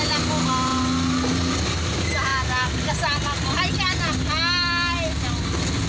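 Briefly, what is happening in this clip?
Engine and road noise of a moving passenger vehicle heard from inside its rear cabin, a steady low hum, with voices talking over it.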